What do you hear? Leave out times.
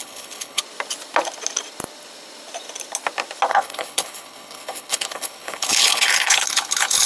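Irregular light clicks and clinks with a few sharper knocks.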